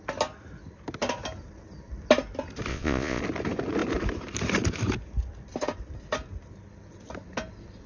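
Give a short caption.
Charcoal-grill kindling fire catching, with crackles and sharp pops.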